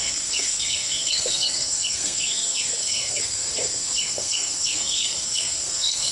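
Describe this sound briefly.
Insects buzzing steadily at a high pitch, with short bird chirps now and then and scattered sharp clicks and knocks.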